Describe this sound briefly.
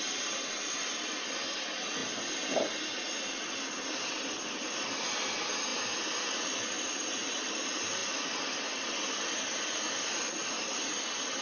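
Handheld gas torch flame hissing steadily as it heats a copper joint for soft soldering.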